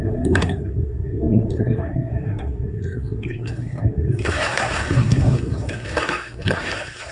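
Seawater sloshing and splashing against a boat's side as a landing net is worked through it, with a few sharper splashes, the biggest about four and a half seconds in.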